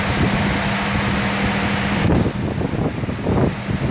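Touchless car wash's high-pressure water jets hissing steadily over a car, with a steady pump hum, cutting off suddenly a little past halfway. An uneven low rumble is left after.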